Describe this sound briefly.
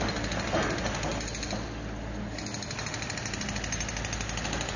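Rapid, steady jackhammer-type hammering on concrete over the low, steady diesel running of a Hyundai HX235 excavator.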